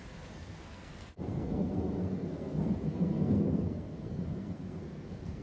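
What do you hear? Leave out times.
Steady rain hiss.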